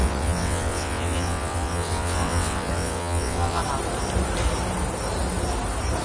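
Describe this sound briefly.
Steady outdoor insect chorus, with a cricket-like chirp repeating at an even pace above a hiss, over a low rumble.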